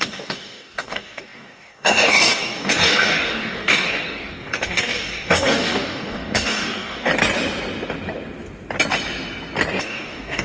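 Footsteps on a floor of loose, thick metal face discs, the plates clanking and clinking against one another with each step. Light clinking at first, then from about one and a half seconds in, louder jangling crunches about once a second, each ringing on briefly.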